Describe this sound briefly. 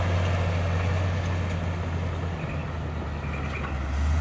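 Heavy diesel engine of earthmoving machinery running steadily with a deep drone.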